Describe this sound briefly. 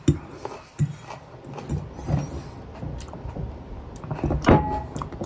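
A person chewing and crunching salad, with irregular crisp bites and a few light clinks, as of a utensil against a dish.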